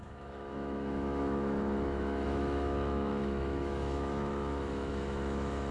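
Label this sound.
boat engine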